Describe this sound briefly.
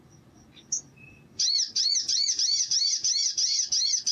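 Male olive-backed sunbird singing.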